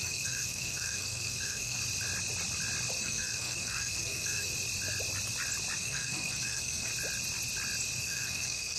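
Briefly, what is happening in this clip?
Summer outdoor insect chorus.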